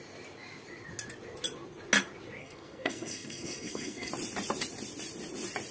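A spoon stirring and scraping mustard seeds as they dry-roast in a hot kadai, starting about three seconds in, with small clicks through it. Before that, a few sharp knocks, the loudest about two seconds in.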